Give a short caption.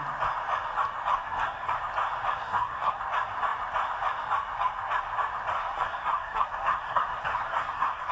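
Model railway train running along the layout track, heard from on board.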